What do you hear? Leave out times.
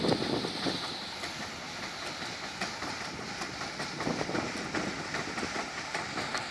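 Rice combine harvester running steadily while its unloading auger pours threshed grain into a bulk bag.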